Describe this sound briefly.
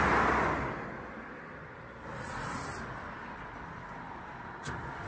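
Road traffic.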